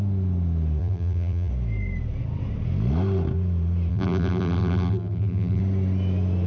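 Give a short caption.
A Mazda race car's engine heard from on board at high revs under load, holding a high steady pitch with brief dips.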